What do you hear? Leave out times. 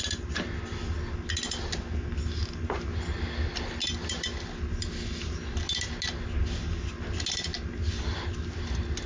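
Scooter front brake caliper being handled and worked in a rag.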